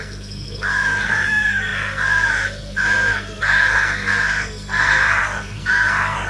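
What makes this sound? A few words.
crow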